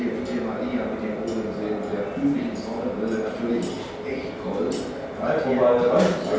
dresden airport, gambling joint
dresden airport, gambling & internet joint.
recorded apr 26th, 2009.
Dresden, Germany